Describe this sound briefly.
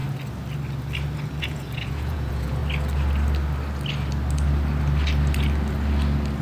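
A domestic cat chewing and tearing blades of potted cat grass.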